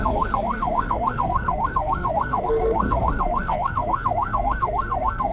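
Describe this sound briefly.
Ambulance siren in a rapid yelp, rising and falling in pitch over and over without a break, the warning of an emergency run. Low engine and road rumble runs underneath.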